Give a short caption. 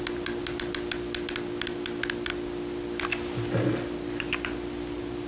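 Hot glue gun and braid being handled.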